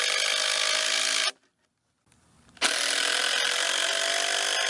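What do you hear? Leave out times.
Cordless drill driving long screws into cedar timber.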